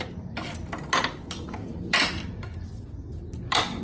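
Steel pry bar clanking against the garden tractor's frame and engine mount while prying the mount into place: three sharp metal clanks with brief ringing, and some lighter clicks between them.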